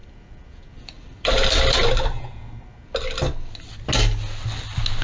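Industrial single-needle sewing machine starting with a sharp click about halfway through, then running slowly with a low motor hum and a few light needle clicks as it top stitches stretch-woven fabric. Fabric is handled on the machine bed just before.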